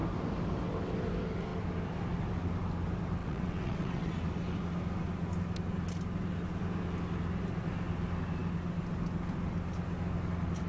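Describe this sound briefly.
Steady rumbling background noise with a constant deep hum.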